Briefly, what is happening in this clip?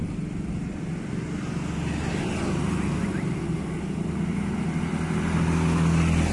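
Roadside traffic over the steady hum of an idling diesel engine from a bus waiting at its stop.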